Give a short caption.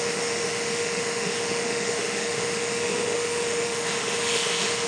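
Portable ventilation blower running steadily: a constant motor hum with a steady whine.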